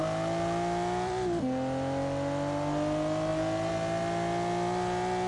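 A car engine accelerating, its pitch climbing steadily; about one and a half seconds in it drops sharply, as at a gear change, then climbs again.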